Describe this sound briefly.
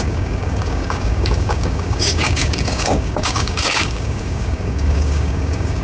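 Scattered soft taps and clicks of hands working a dough seal onto the rim of a steel cooking pot, over a steady low rumble.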